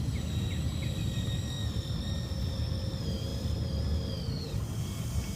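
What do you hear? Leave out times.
Small electric winch motor of a radio-controlled crawler crane whining faintly as its bucket is worked in sand.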